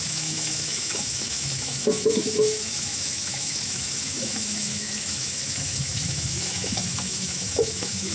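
Salted climbing perch frying in hot oil in a pan, a steady sizzle. A quick run of sharp cookware clanks comes about two seconds in, and one more near the end.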